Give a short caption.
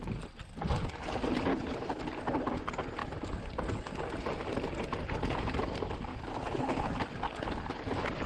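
Mountain bike being ridden over rough trail ground: a continuous rushing noise with frequent knocks and rattles from the bike.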